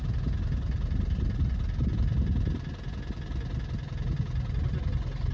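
Safari game-drive vehicle's engine idling, a steady low rumble.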